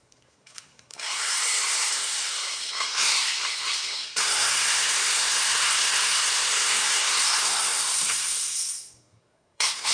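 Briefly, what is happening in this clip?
Corded electric drill boring pilot holes through wooden poles.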